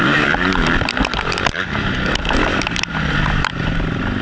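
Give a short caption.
Honda CRF450 motocross bike's single-cylinder four-stroke engine through a Yoshimura twin exhaust, revving up and down repeatedly while riding a dirt track, heard from a camera on the handlebars.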